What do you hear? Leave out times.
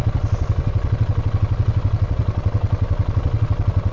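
Honda FourTrax Foreman ATV's single-cylinder four-stroke engine idling steadily with an even, low drone while the quad stands still.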